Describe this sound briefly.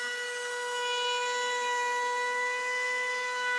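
Router with a binding cutter bit running at a steady high whine, cutting the binding channel around the edge of an acoustic guitar body as the body is guided past it in a channel-routing jig.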